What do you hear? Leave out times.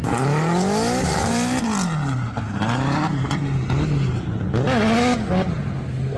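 Drift car engines running at high revs, their pitch sweeping up and down as the throttle is worked through the slides.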